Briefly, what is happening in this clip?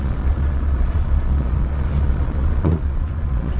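Steady rumble of a sportfishing boat under way, its engine and rushing water mixed with wind on the microphone.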